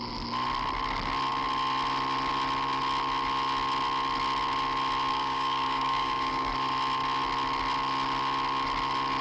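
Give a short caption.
Peugeot Jetforce Compressor scooter's supercharged engine running steadily at speed under load.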